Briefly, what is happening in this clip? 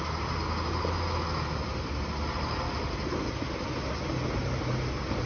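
Diesel engines of heavy multi-axle tipper trucks running under load as the trucks crawl through deep mud. The low engine note rises and falls several times as the drivers work the throttle.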